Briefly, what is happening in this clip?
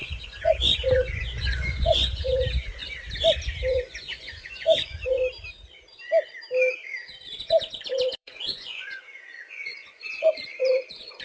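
Birds chirping and twittering in a dense chorus.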